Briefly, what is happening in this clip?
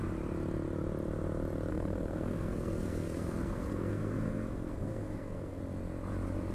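Motorcycle engine running at a steady cruise, with wind noise rushing over the microphone.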